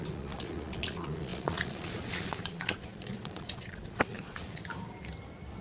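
Shih Tzu puppy chewing a chew stick: quiet, irregular clicks and crunches of teeth gnawing the stick, with one sharper click about four seconds in, thinning out near the end.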